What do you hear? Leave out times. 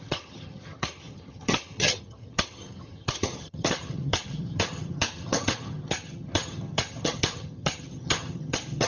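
Hammers striking a red-hot cleaver blade of tractor-disc steel on a round steel post anvil.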